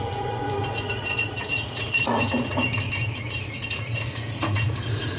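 Steel spoon striking the inside of an aluminium pressure cooker: a ringing clink at the start that fades over about a second and a half, then two sharper knocks about one and a half and four seconds in.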